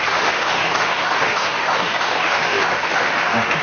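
A small studio audience applauding steadily.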